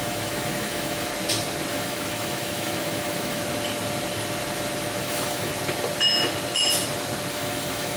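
Steady hum of workshop machinery, with light metal-on-metal taps that ring briefly: two about six seconds in and one near the end. The taps fit the chucked punch blank being tapped true while it is dialled in with a dial indicator.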